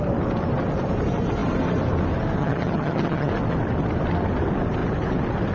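Steady wind rush over the phone's microphone while riding a Yamaha Mio Fazzio scooter, with the scooter's running and road noise underneath.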